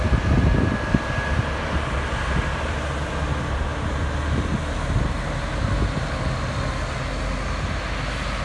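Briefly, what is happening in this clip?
Challenger MT965E tractor's diesel engine running steadily under load as it pushes chopped silage with its front blade.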